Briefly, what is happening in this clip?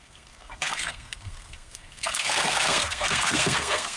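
Water trickling and splashing.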